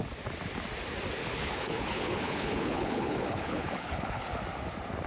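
Ocean surf breaking on a sandy beach: a wave builds to its loudest about halfway through and then washes out, with wind buffeting the microphone throughout.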